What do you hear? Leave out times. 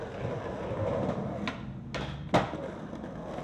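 Skateboard wheels rolling over pavement in long runs, broken by sharp clacks and knocks of the board hitting the ground.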